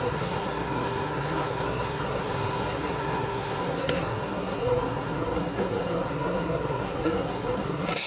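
Air compressor motor running steadily, cutting off abruptly about seven and a half seconds in. An air-powered sander grinding on a boat propeller blade takes over near the end.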